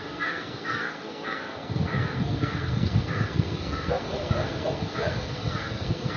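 A crow cawing, a steady run of about a dozen caws at roughly two a second. About one and a half seconds in, a low rumble comes up underneath.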